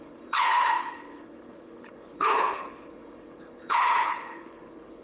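Keeshond puppy barking three times, about a second and a half apart, each bark sharp and dying away quickly.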